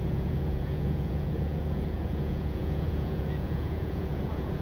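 Steady low engine and road rumble of a moving vehicle, heard from inside its cab.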